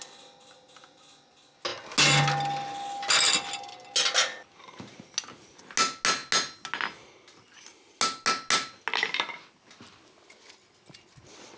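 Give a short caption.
Blacksmith's hand hammer striking hot iron on the anvil in separate sharp, clinking blows with pauses between them.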